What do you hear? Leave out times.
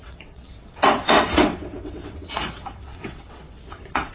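Metal kitchenware clinking and knocking as a sieve and pan are handled while draining washed soya chunks: scattered knocks.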